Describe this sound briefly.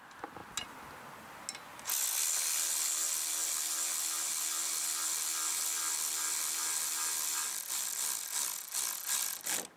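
Cordless electric ratchet running head bolts down on a small Briggs & Stratton engine's cylinder head.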